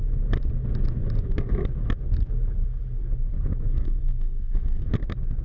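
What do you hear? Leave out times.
Twin outboard motors of a small inflatable towboat running steadily under load while towing a boat on a line, heard as a heavy low rumble with frequent sharp clicks and knocks.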